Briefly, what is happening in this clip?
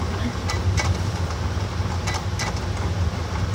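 Cutting plotter converted to a marker pen plotter, drawing.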